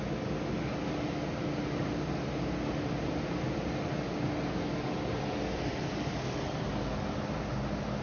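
Steady hum and rush of an MTR M-Train's air-conditioning and onboard equipment while the train stands at a platform, heard from beside the open doors.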